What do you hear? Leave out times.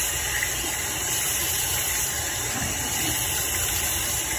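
Bathroom sink faucet running steadily, the stream splashing over hands and into the basin.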